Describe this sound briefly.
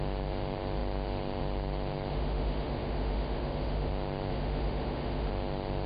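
Steady electrical mains hum with a buzz and a layer of hiss, unchanging throughout, with no other sound.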